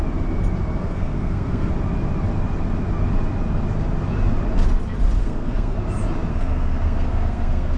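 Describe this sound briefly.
Motorhome driving at road speed, heard from inside the cab: a steady low engine and road rumble with a few scattered clicks and rattles and a faint steady high whine.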